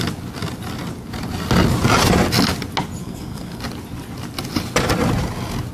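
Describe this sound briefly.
Baby squirrels rustling and scratching about in a fabric cage hammock, in short irregular bouts.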